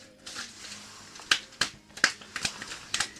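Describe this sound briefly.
A trout flopping on bare ice while it is unhooked with forceps and handled.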